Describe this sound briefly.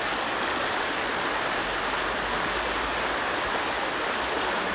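Shallow rocky stream flowing: a steady, even rush of water.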